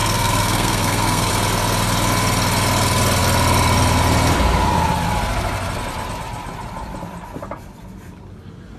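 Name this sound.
generator engine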